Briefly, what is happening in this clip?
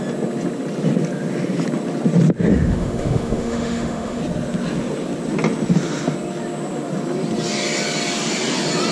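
Lauser Sauser alpine coaster sled running along its steel rail, wheels rumbling and rattling with frequent small knocks.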